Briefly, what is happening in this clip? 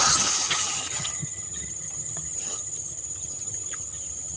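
Insects chirring: a steady, high-pitched buzz.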